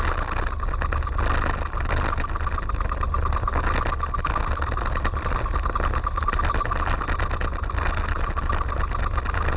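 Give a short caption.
Outrigger fishing boat's engine running steadily while the boat is underway through choppy sea, with a constant low rumble beneath an even mid-pitched drone.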